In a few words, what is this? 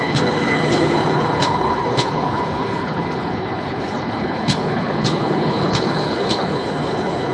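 train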